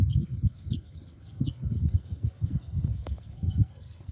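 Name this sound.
rooster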